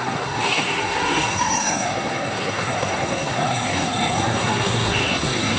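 Busy road traffic: a steady rush of engines and tyres, with short high horn toots about a second in and again near the end.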